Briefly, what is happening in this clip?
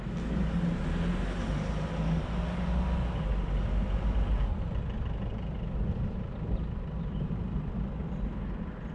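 Road vehicle driving: steady engine hum and tyre-and-road noise.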